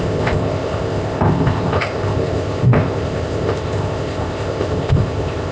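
Chicken feet adobo simmering in a frying pan, the sauce bubbling and sizzling over a steady low hum, with a few light knocks and one louder one about halfway through.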